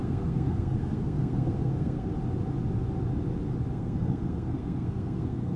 monheim, klappertorstr, fischräucherei
hochfahren der lüftung im langen kamin
morgens im frühjahr 07
soundmap nrw - social ambiences - sound in public spaces - in & outdoor nearfield recordings